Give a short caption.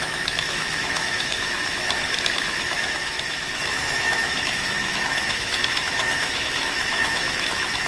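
Motor-driven hinge exerciser running steadily.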